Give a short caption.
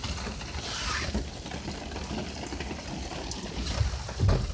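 Phone-microphone handling noise: a steady low rumble with the rustle of a nylon puffer jacket rubbing on the microphone.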